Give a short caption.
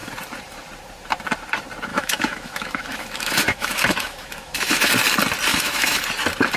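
Clear plastic wrapping crinkling and crackling as hands work a bag of disposable surgical masks open and pull the masks out.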